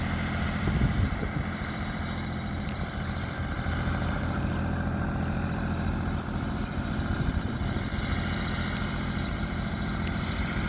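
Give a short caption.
Farm tractor engine running steadily while it tows a flatbed trailer.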